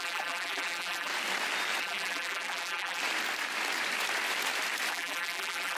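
A large seated audience applauding steadily: dense, even clapping from many hands that carries on without a break.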